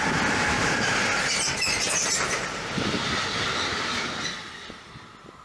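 DB class 185 electric locomotive and a string of loaded open hopper wagons passing close by, with wheels clattering over the rails and brief high wheel squeals about one and a half seconds in. The noise dies away near the end.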